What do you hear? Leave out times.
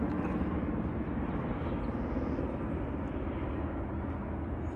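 Steady low rumbling outdoor background noise that slowly fades.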